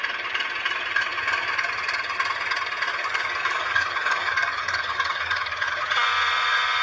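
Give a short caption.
Sound decoder of an H0-scale model of a Czech class 751 'Bardotka' diesel locomotive playing a running diesel engine through its small speaker as it hauls a freight train.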